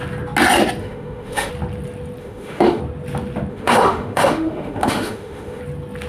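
Metal spatula clanking and scraping against a metal wok as noodles and mustard greens are stirred and tossed, in irregular strokes with four loud clanks among softer scrapes.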